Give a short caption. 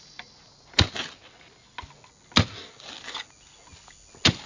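Manual clamshell post hole digger driven into dry, sandy soil.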